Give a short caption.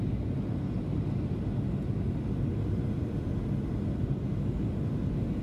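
Cabin noise inside a Boeing 737-800 on approach to land: its CFM56-7B jet engines and the airflow make a steady, loud low rumble. A faint high whine comes and goes a few times.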